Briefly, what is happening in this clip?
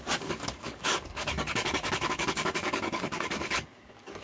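F2 grit sandpaper rubbed by hand back and forth over a black acrylic-painted canvas, sanding down dried blobs of paint.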